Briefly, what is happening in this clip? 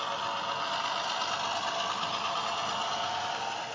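ESU LokSound Select sound decoder in an HO-scale Walthers SW8 switcher, playing diesel switcher sounds through its small speaker.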